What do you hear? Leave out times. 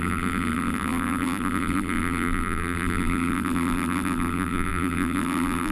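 Ski-Doo snowmobile's 850 E-TEC two-stroke twin running steadily at trail cruising speed.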